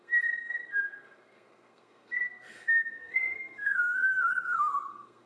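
African grey parrot whistling: a few short high whistled notes, then a longer whistle that slides down in pitch in steps near the end.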